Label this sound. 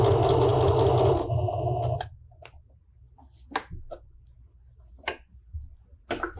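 sewing machine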